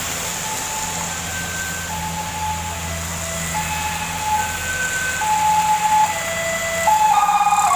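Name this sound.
truck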